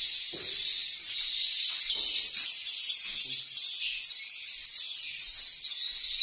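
Recorded swiftlet calls played through tweeters in a swiftlet house: a dense, continuous high chirping with no break, the lure sound meant to draw swiftlets in to roost.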